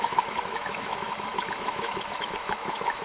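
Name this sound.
scuba bubbles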